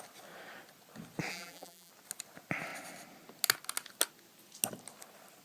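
Small flathead screwdriver prying at the plastic case of a TomTom XL GPS: a few short scrapes, then a run of sharp plastic clicks in the second half as the bezel is worked loose.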